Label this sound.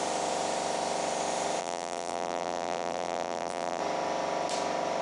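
spray gun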